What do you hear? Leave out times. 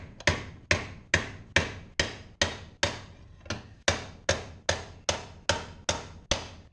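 Dead blow hammer beating a metal fender bracket held in a bench vise.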